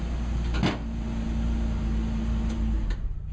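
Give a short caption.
Air conditioning in a Ram ProMaster van blowing: a steady rushing hum with a low rumble beneath.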